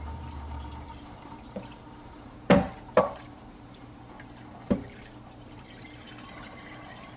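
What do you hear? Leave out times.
Kitchen sounds.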